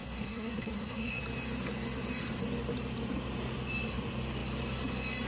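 Pressure washer running with a steady low drone, with no pause or change in pitch.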